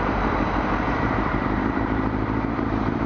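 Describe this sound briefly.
Motorcycle engine running at low speed, heard from on the bike, its pitch stepping up and down a few times with the throttle, over road and wind noise.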